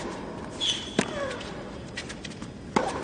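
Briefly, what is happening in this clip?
A long tennis rally on a hard court.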